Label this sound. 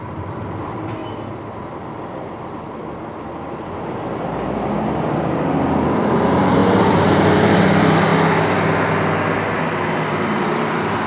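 vehicle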